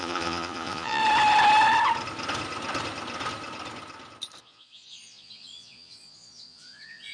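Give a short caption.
Small birds chirping over a steady high whine.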